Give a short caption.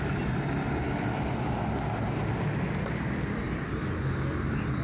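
Road traffic at an intersection: a steady engine hum of cars and motorcycles.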